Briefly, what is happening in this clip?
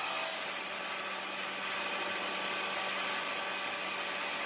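MX-7203 automatic wood copy shaper running, its high-speed spindle cutters routing the profile of stacked wood blanks: a loud, steady machining noise over a constant hum.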